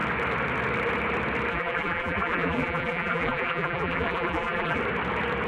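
Boat's engine running steadily and loudly, with an even, rapid low throb under a constant hum.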